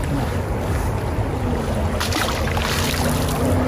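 Steady low rumble of wind and fast-flowing canal water, with one brief sharp sound about two seconds in.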